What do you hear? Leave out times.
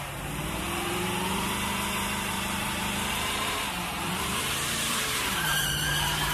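Ford Mustang doing a burnout: the engine revs up and down several times while the rear tyres spin and squeal against the asphalt.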